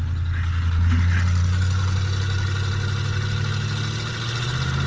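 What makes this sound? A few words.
truck engine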